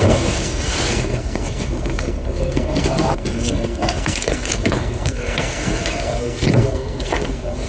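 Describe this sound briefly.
Rooftop RV air conditioner unit being shoved and dragged across a sheet of cardboard on the roof, with irregular scraping and rubbing and a few sharp knocks as it comes free of the roof opening.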